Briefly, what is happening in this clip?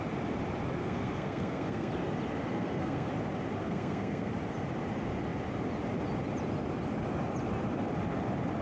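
Steady rush of ocean surf, an even, unbroken wash of noise.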